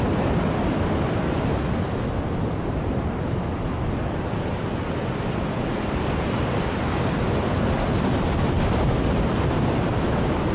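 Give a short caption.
Ocean surf breaking and washing up a sandy beach.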